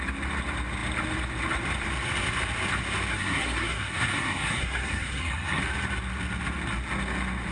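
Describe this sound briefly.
Street stock race car's engine at racing speed, heard from an onboard camera, running loud and steady and rising in pitch several times as it accelerates out of the turns onto the straights.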